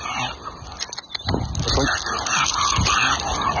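A leashed dog making short, low vocal sounds, not barks, as it strains and lunges toward cats, with a sharp click about a second in.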